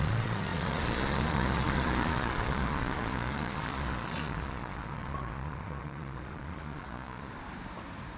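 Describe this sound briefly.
A vehicle driving past close by on a narrow street.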